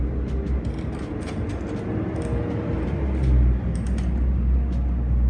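Irregular small clicks, taps and light scraping as a plastic and metal battery base plate is handled and screwed down onto an electric bike's frame.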